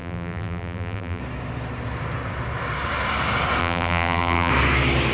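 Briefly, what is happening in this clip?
A passing vehicle.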